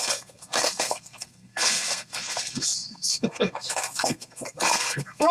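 Foil trading-card pack wrappers crinkling and tearing as packs are opened and the cards handled, in a run of short rustling bursts. A man's voice breaks in near the end.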